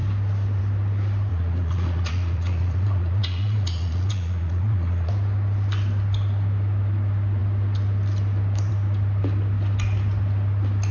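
Eating by hand: fingers mixing rice on a plate, with soft squishes, small clicks and chewing sounds, scattered irregularly. A loud, steady low hum runs underneath throughout and is the loudest sound.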